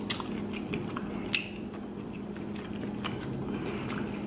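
Scattered small wet clicks and cracks close to the microphone as a cooked lobster tail is pulled apart by hand and the meat taken out of the shell.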